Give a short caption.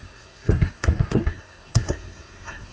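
Computer keyboard typing in quick bursts of keystrokes.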